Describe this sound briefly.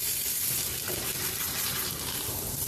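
Thin maida-batter crepe sizzling in an oiled non-stick pan, nearly cooked now that its raw white colour has gone.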